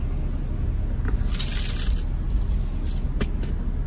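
Steady low rumble of a car running, heard from inside the cabin, with a few faint clicks and a brief hiss around the middle.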